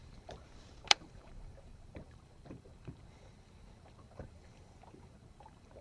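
Baitcasting reel being reeled in after a cast, with one sharp click about half a second in and faint scattered ticks after it, over low wind and water noise around a small boat.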